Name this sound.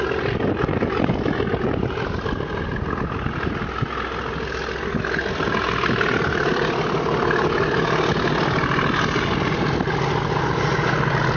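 diesel locomotive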